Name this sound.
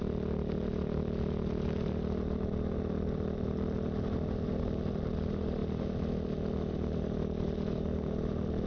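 motorcycle engine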